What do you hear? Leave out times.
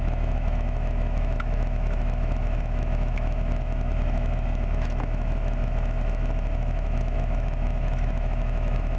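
2007 Carrier central air-conditioner condensing unit running, its compressor and condenser fan giving a loud, steady hum with a constant tone.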